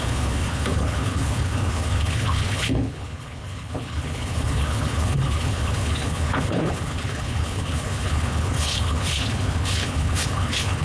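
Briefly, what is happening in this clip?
Tap water runs and splashes onto a large black sea bream while a fish scaler scrapes off its scales.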